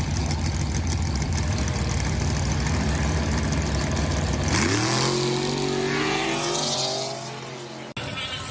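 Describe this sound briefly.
Fourth-generation Chevrolet Camaro's V8 idling loudly with a deep, steady rumble.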